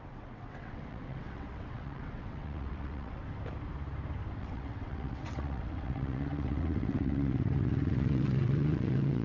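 A motor vehicle's engine approaching and passing, growing steadily louder to a peak near the end and then beginning to fade.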